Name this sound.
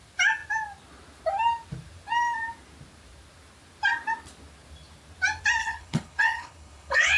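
cat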